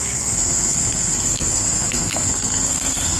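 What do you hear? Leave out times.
Steady high-pitched chirring of insects, with a few short sharp clicks scattered through it.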